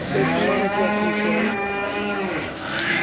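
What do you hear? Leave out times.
Cattle mooing.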